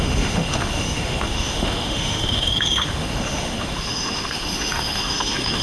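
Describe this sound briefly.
Night insects calling in a steady rhythm.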